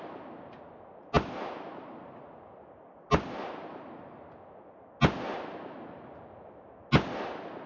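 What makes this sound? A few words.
pistol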